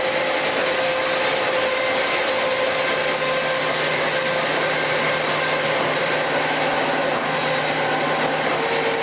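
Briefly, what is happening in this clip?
HEMSAW DC8080 industrial bandsaw running, its blade cutting through the steel body of a pickup truck.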